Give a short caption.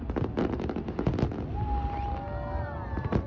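Aerial fireworks bursting: a rapid series of sharp bangs over a steady low rumble.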